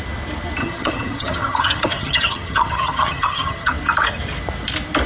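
Milk poured from a plastic bottle into a mug, glugging and splashing in quick irregular gulps from about two seconds in.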